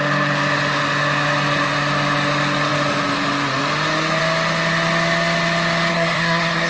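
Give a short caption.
Countertop blender motor running steadily as it blends a full jar of Irish moss drink.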